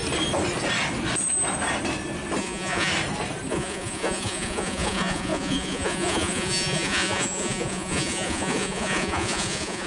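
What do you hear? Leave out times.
Covered hopper cars rolling slowly on jointed yard track, their wheels clicking and clanking over the rail joints with brief high flange squeal. Under it run the diesel engines of a pair of EMD SW1500 switchers moving the cut.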